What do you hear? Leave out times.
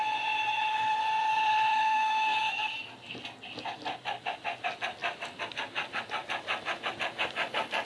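Hornby GWR King class model locomotive's DCC sound decoder playing steam sounds through its speakers.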